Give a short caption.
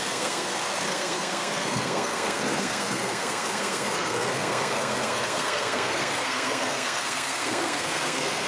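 Marx toy trains running on tinplate track at half throttle: a steady, even rumbling noise of the locomotives' motors and wheels.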